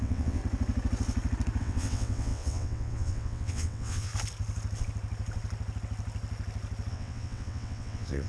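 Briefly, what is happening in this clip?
Yamaha ATV's single-cylinder four-stroke engine idling steadily with an even low putter.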